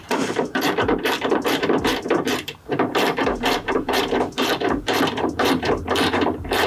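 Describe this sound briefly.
Hand ratchet wrench clicking in a fast run as it drives in the bolt that holds a truck's inner door handle.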